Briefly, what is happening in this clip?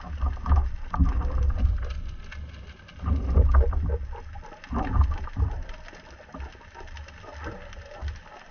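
Underwater noise picked up by a camera on a speargun: a low, uneven rumble of water moving past the housing as the spearfisher swims, swelling and fading in surges, with scattered knocks.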